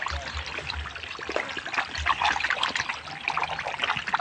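Shallow water trickling, with many small irregular splashes and drips.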